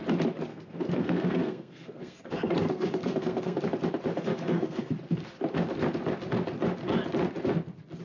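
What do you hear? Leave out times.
Cardboard shipping box being cut open with a box cutter and handled: dense scraping and rustling of cardboard with small knocks, in two long stretches separated by short pauses.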